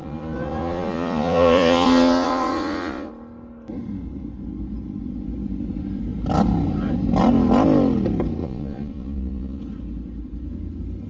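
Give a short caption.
Muscle-car engines revving and pulling away one after another, about six rising and falling revs over a steady low idling rumble.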